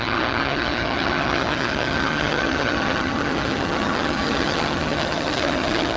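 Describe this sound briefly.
Boeing 747-400F freighter's four jet engines on landing approach: a roar that swells as the aircraft passes close by, with high whining fan tones that drift slightly in pitch.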